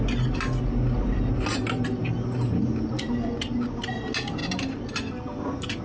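Metal spoon clinking and scraping against a stainless steel plate and bowls: a series of irregular light clinks, the loudest about one and a half seconds in.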